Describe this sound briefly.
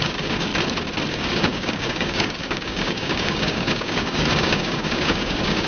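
Hail and rain pelting the windshield and body of a vehicle, heard from inside the cab: a dense, continuous patter of countless small impacts.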